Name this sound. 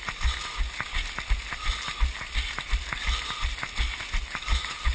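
footsteps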